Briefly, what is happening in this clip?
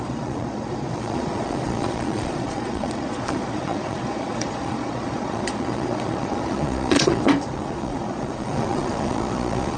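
Pot of tomato and lemongrass broth heating on the stove under a steady low background, broken by scattered clicks and knocks of chopsticks against the metal pot.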